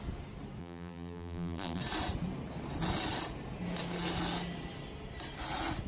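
Hand-held electric arc torch working on the steel pole, giving a rough hiss in short bursts of about half a second with brief pauses between, starting about two seconds in.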